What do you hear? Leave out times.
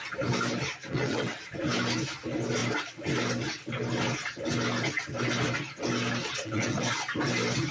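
Whirlpool WTW4816 top-load washer in its rinse stage.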